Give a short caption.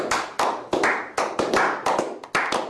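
Slow clap.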